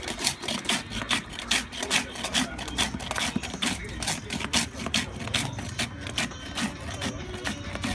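Hand-held metal ice shaver scraped again and again down a block of ice, a steady run of rasping strokes at about three a second, shaving ice for raspados.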